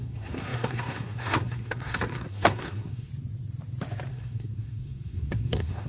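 Handling of a wrapped tube snake trap with a wire-mesh end: scraping and rustling with a run of sharp clicks, the loudest about two and a half seconds in, and a few more clicks later. A steady low hum runs underneath.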